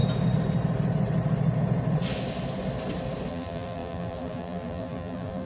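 Diesel locomotive engines idling with a steady low rumble, and a short hiss of released brake air about two seconds in. After the hiss the rumble gets quieter.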